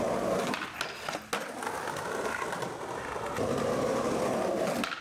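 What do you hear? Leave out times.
Skateboard wheels rolling over concrete, broken several times by sharp clacks of the board popping and slapping down on the ground as a rail trick is tried again and again.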